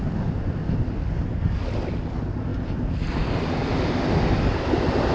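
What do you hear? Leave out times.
Small waves washing up on a sandy shore, swelling and fading several times, with wind rumbling on the microphone.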